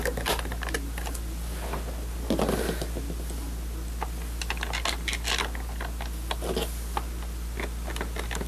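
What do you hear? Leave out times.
Small screwdriver turning screws into a plastic VHS cassette shell.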